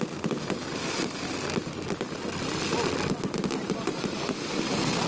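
Fireworks bursting overhead: a run of sharp bangs and pops over a continuous crackling hiss, with a dense flurry of bangs a little past halfway.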